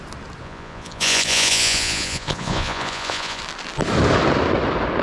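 Funke Vortex Salutbombenrohr, a single-shot salute firework tube: its fuse hisses briefly, then a sharp pop as the tube fires the shell, and about a second and a half later a louder, punchy bang as the shell bursts overhead, trailing off in a rumbling echo.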